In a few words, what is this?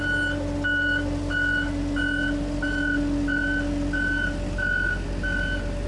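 road roller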